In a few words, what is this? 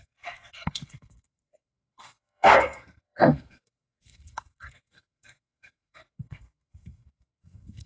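dog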